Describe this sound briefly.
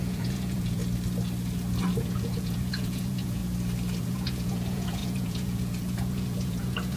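Steady low electrical hum of aquarium equipment, with faint water drips and small ticks scattered throughout.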